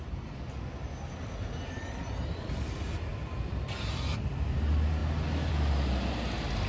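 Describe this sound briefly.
Busy city road traffic.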